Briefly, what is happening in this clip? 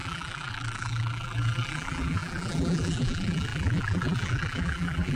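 A steady engine-like drone with uneven low rumbling, holding an even level.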